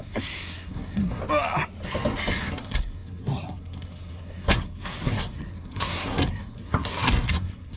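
Boat-trailer tongue jack being cranked by hand, its gearing clicking and grinding in repeated short bursts, over a steady low rumble.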